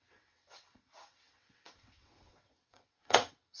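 A few faint knocks and rustles, then one short, sharp, loud click about three seconds in from the latch on a fold-down RV bunk's overhead cabinet face.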